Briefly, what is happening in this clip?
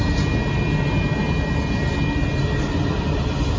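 Union Pacific freight train's covered hopper cars rolling past at a grade crossing: a steady rumble and clatter of steel wheels on the rails. A thin, steady high ringing tone sits over it throughout.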